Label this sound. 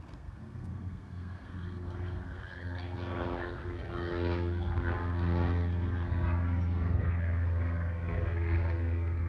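engine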